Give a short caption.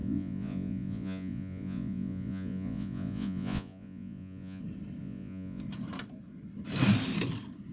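Single-bed knitting machine.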